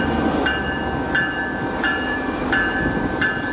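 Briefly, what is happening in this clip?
Leslie S5T five-chime air horn on a CSX diesel locomotive blowing.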